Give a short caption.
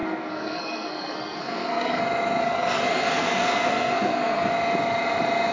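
London Underground train running, heard from inside the carriage.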